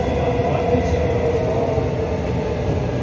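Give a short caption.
Seoul Subway Line 4 electric train braking into a station.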